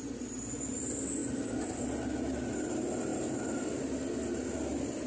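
Shuttle bus running, heard from inside the cabin: a steady drone of engine and road noise.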